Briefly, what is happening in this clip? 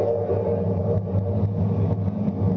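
Live rock duo playing a loud, droning instrumental passage with drums.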